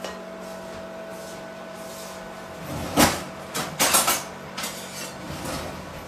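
Kitchen handling noises on a countertop: a few short knocks and scrapes come from about halfway in, over a steady faint background hum.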